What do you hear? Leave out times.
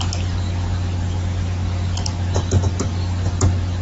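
Computer mouse and keyboard clicks, about eight of them scattered at irregular intervals, some in quick pairs, over a steady low electrical hum.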